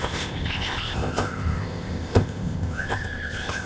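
Two faint horse whinnies, each a wavering call, the first about half a second in and the second near the end, over a low steady hum.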